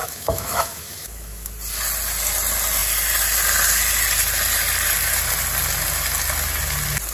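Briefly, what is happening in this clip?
Food sizzling in a hot wok.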